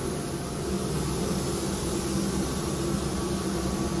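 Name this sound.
spray booth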